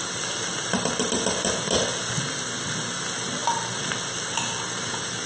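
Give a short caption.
Butter sizzling steadily in an Instant Pot on its sauté setting.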